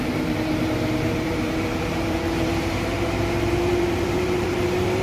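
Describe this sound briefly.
Sawmill engine running steadily, a constant mechanical hum whose pitch drifts slowly up and down.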